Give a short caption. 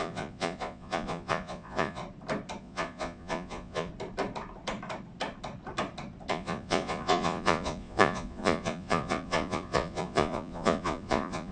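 3D-printed plastic verge-and-foliot escapement ticking.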